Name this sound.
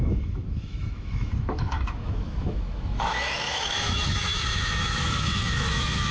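power tool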